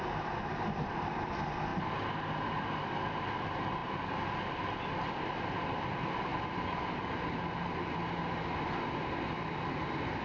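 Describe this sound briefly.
Manchester Metrolink tram running along the line, heard from inside: a steady running noise of wheels on rails with a faint low hum.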